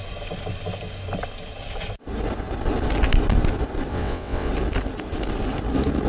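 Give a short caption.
Wind buffeting and rumble on the microphone of a camera mounted on a 4x4 pickup driving on sand.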